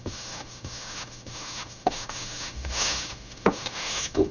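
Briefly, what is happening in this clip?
Handwriting: short scratchy strokes of a writing tool across paper.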